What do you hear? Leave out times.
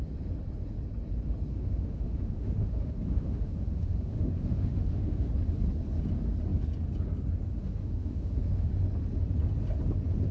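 Vehicle driving, a steady low rumble of engine and road noise heard from inside the cabin.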